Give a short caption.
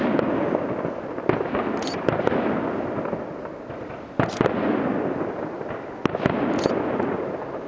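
Professional fireworks display: a steady run of sharp bangs from bursting shells.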